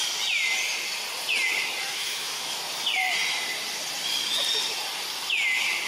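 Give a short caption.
A bird calling faintly: short whistled notes that slide down in pitch, about seven of them at uneven intervals, over a faint outdoor hiss.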